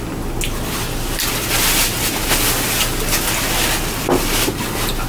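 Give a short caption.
Paper napkin rustling and crinkling as hands are wiped with it.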